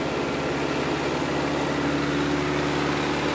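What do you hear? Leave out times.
Piper Cub's engine and propeller running in a steady drone in cruise, heard from inside the cabin with wind rushing past the open side.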